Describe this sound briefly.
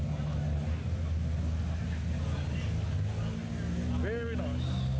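Ford Falcon XB's engine running, idling with several throttle blips that raise the revs and let them fall back, as the car starts to pull away.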